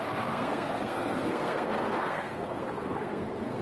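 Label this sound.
sea waves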